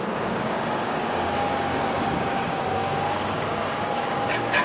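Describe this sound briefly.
Fendt 724 Vario tractor's six-cylinder diesel running steadily under load while pulling a Horsch stubble cultivator through the soil.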